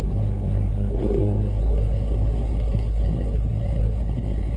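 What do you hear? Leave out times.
Light single-engine propeller plane's engine idling with the propeller turning slowly, heard from inside the cockpit as a steady low drone during the rollout after landing.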